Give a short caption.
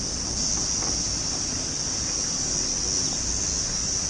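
Steady high-pitched chorus of insects chirring on the summer slopes, with a low rumble underneath.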